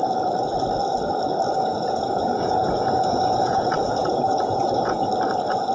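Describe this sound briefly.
Muffled underwater ambience heard through a camera housing: a steady rushing hiss with a faint hum.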